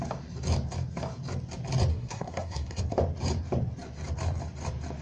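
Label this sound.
hand tool on wood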